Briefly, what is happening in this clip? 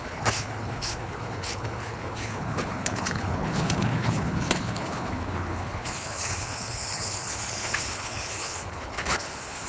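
Aerosol spray paint can hissing as paint is sprayed onto a wall.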